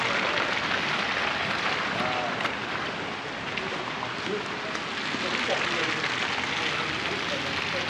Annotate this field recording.
Recording of a popular Montreal Old Port Street, Saint-Paul, pedestrians are walking through the snowy sidewalks and passing vehicles.